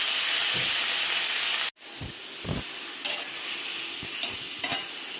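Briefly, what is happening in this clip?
Beetroot mixture sizzling loudly in a hot metal kadai just after water is poured in.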